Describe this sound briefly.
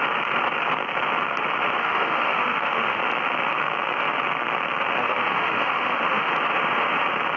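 Grundig Satellit 800 shortwave receiver's speaker hissing with band noise on the 75-metre ham band in lower sideband, with no station heard.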